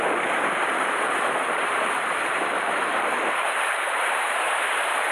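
Sea surf breaking and washing over shoreline rocks, a steady rushing noise that does not let up.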